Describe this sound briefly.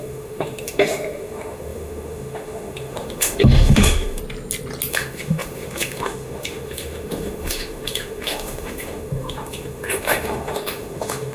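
Close-miked eating sounds.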